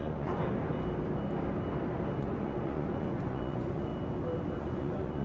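Steady low mechanical hum of outdoor background noise, with a faint high beep repeating about twice a second. A single sharp knock sounds about half a second in.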